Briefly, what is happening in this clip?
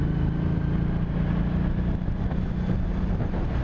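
Kymco Venox 250's V-twin engine running as the motorcycle rides through town traffic.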